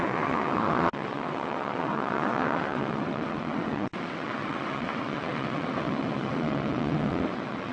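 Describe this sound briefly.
Ocean surf breaking and washing ashore.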